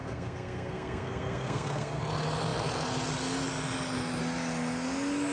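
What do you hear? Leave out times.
Pro Stock pulling tractor's turbocharged diesel engine revving.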